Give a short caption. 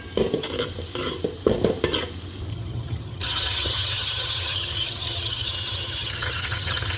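Chopped garlic sizzling in hot oil in a steel pan.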